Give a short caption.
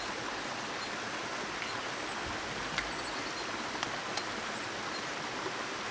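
Steady rush of a flowing stream, with a few sharp clicks of eggshells being cracked by hand.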